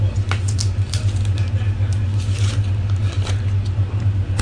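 Trading cards and their plastic sleeves being handled: a scattering of light, irregular clicks and rustles over a steady low hum.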